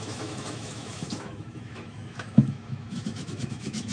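Kitchen faucet running into a stainless steel sink as hands are rinsed under it, shut off after about a second and a half. Then a single sharp knock, the loudest sound, and a few quick clicks near the end as a knife cuts an onion on a wooden cutting board.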